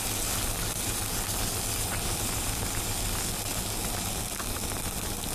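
Meat searing on a hot stone slab: a steady sizzle with frequent small crackles and pops.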